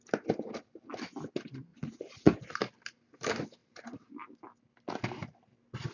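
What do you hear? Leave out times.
Foil trading-card pack wrappers crinkling and crunching in irregular bursts as packs are torn open and handled, over a faint steady hum.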